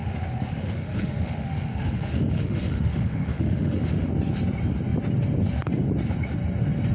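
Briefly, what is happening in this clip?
Passenger coaches' steel wheels rolling slowly over the rails through a junction, a steady rumble broken by a series of clacks as the wheels cross rail joints and points. The train is held to about 20 km/h by a speed restriction for track work.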